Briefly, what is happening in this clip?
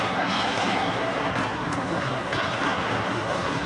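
Ice hockey arena during play: spectators' voices over a steady echoing hall noise, with a few sharp knocks of sticks and puck.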